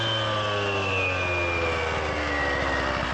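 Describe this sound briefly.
Petrol cut-off saw with a water-fed diamond blade, its engine winding down.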